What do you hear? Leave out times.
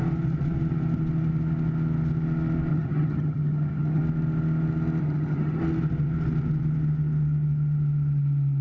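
Car engine heard from inside the cabin while lapping a circuit.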